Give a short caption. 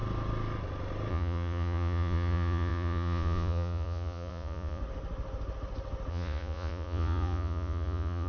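Hero XPulse 200's single-cylinder engine running as the motorcycle is ridden along a dirt trail. The engine note rises and falls a few times with the throttle.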